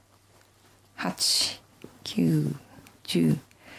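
A woman's voice softly counting knitting stitches aloud in Japanese, one number about every second, starting about a second in.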